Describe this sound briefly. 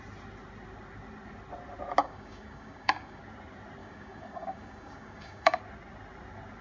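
Steady low machine hum with about five short, sharp clicks spread across it.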